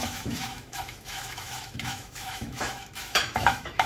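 A wooden spatula stirring whole dried spices (red chillies, coriander seeds, peppercorns, cumin) around a non-stick pan as they roast for masala powder. The strokes are short, rustling and scraping, with a few louder strokes about three and a half seconds in.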